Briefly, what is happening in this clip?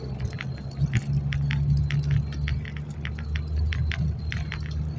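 Small metal pieces jingling with a walker's steps, as a dense run of light clicks.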